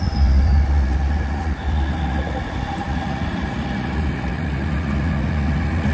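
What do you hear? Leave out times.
Diesel railcar running past the platform and pulling away.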